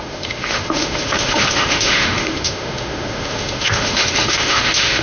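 Kitchen knife slicing through a cooked steak on a plastic cutting board: scattered clicks and taps as the blade cuts and meets the board, the sharpest about three and a half seconds in and again about a second later.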